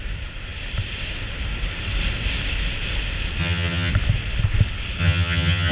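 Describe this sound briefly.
Skis sliding and scraping over hard, crusty snow during a downhill run, a steady hiss under wind buffeting the microphone.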